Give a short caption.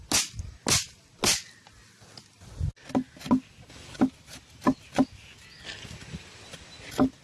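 A large machete-type blade chopping into a wooden stick.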